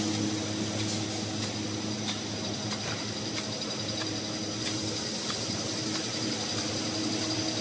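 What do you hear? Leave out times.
XY-TQ-A-F automatic toilet paper and kitchen towel production line running: a steady mechanical hum of motors and rollers with a hiss on top.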